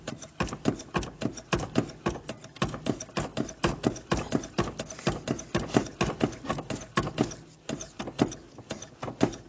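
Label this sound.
clutch pedal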